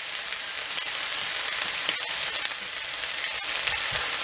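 Diced vegetables sautéing in a frying pan, sizzling with a steady hiss and a few faint crackles.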